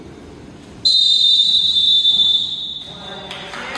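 Referee's whistle blown in one long, steady blast lasting about two and a half seconds, starting suddenly about a second in. It is the signal for the swimmers to step up onto the starting blocks.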